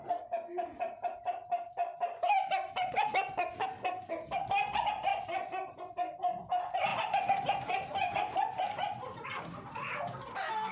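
Kuroiler chickens squawking and clucking in loud, rapid, repeated calls, the alarm of birds being chased while a rooster is caught. The calls come loudest in two long spells and die down near the end.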